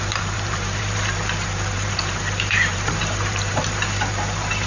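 Onions and capsicum frying in soy-vinegar sauce in a pan, a faint steady sizzle, with a few scattered light clicks.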